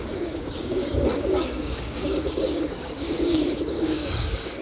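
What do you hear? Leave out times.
Domestic pigeons cooing continuously in a loft, several birds overlapping.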